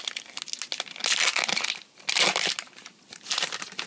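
Foil wrapper of a Pokémon trading card booster pack being torn open and crinkled, in three crackling bursts, the loudest about halfway through.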